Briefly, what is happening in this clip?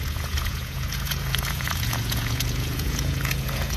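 Eggs frying in a cast iron griddle pan.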